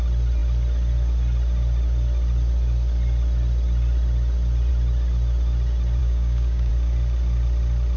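Steady low hum with a regular pulsing a few times a second above it.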